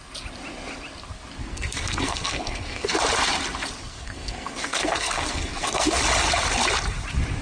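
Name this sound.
fish splash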